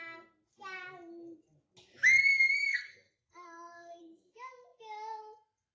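A young child singing a string of short notes, with a loud, very high-pitched squeal held for under a second about two seconds in.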